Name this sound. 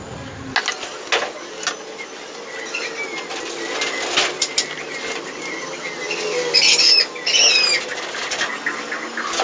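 birds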